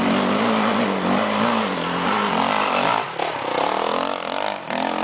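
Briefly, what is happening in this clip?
Dirt bike engine revving hard under load.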